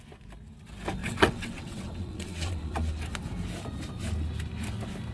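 Cloth rag rubbing and scrubbing foamed battery cleaner off corroded truck battery terminals, with scattered light knocks and clicks, the sharpest about one and a half seconds in. A low steady hum runs underneath.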